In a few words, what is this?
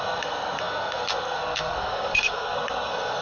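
laser speed gun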